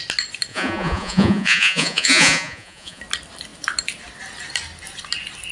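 White plastic spoon stirring a thick, creamy face-pack paste in a glass bowl: irregular clicks and taps of the spoon against the glass with soft squishing of the paste, busiest in the first two and a half seconds and sparser after.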